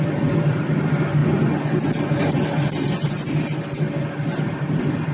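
Chain-link wire mesh being handled on the steel frame of a fence making machine, giving scattered metallic rattling and scraping, busiest in the middle, over a steady low hum.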